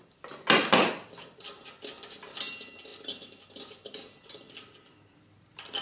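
Steel yard whirligig head clinking and rattling as it is wiggled and handled on its shaft. A loud clatter comes about half a second in, then lighter scattered knocks and clicks. The head is wobbly on its shaft, with its lock washers missing.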